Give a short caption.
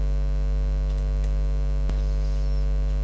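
Steady low electrical mains hum.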